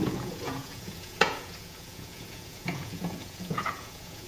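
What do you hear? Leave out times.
Wooden spoon stirring thick, cooked lentil dal in a metal pot, knocking against the pot now and then.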